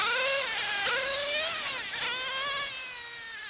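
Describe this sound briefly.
Modified O.S. .28 two-stroke nitro engine in a Mugen MBX-5T RC truggy running hard under repeated throttle bursts, its pitch climbing and falling with each burst. Short quieter lulls come between runs.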